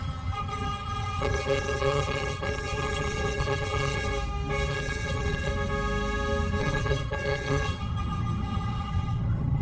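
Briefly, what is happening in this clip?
Truck air horns sounding a multi-note chord in three long blasts.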